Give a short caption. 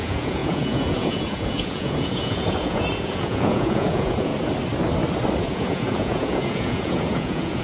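Steady wind rumbling on the microphone over the wash of surf on a beach.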